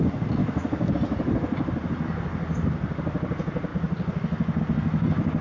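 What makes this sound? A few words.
helicopter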